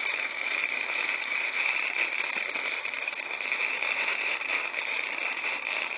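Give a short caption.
Flux-core wire-feed welding arc on steel from a Forney Easy Weld 140 FC-i.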